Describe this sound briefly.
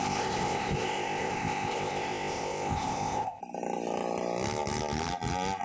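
Petrol chainsaw running at high revs under load, ripping lengthwise through a large acacia log, its engine pitch wavering as the bar bites into the wood.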